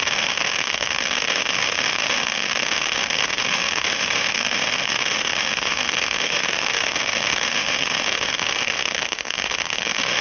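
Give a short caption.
500-gram fan-shaped fountain firework burning with a continuous dense crackling hiss from its spark spray and red and green dragon-egg stars.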